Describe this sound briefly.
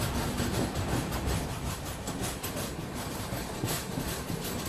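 Express passenger train running on the track, heard at an open coach door: a steady rumble of wheels on rail with a running clickety-clack of wheels crossing rail joints.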